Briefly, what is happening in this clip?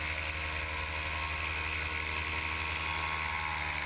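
Simonini two-stroke paramotor engine and propeller running steadily at cruise in flight.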